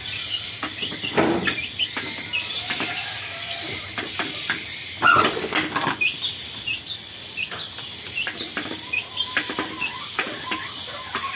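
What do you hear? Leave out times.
Domestic hen and chicks foraging: chicks peeping in short high notes throughout, with a few louder rustling bursts.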